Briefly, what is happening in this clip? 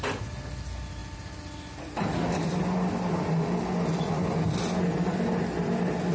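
Automatic fly ash brick press working.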